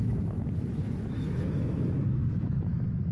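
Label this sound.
jet airliner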